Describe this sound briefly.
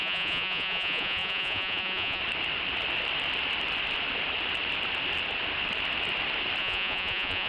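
Shallow river running fast over rocks.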